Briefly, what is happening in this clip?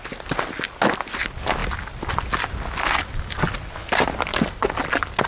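Footsteps crunching on a rocky gravel mountain trail in a steady walking rhythm.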